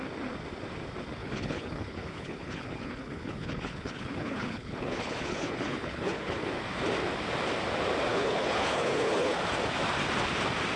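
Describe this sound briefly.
BMW G650GS single-cylinder engine under way, its note rising and falling with the throttle, under heavy wind rush on the microphone.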